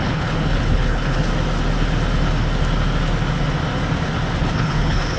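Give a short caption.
Fire engine's engine running steadily, a continuous low rumble.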